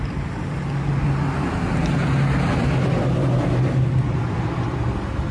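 A road vehicle passing: a low engine hum and tyre noise swell to a peak about two and a half seconds in, then fade.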